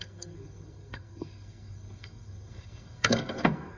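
Light metallic clicks from the exposed valve train of a Maruti Suzuki Alto 800 engine, its rocker arms and tappet adjusters worked with a hand tool. The tappets have too much clearance. A louder, denser burst of clatter comes about three seconds in.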